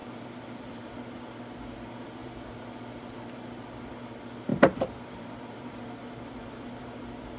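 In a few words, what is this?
plastic parts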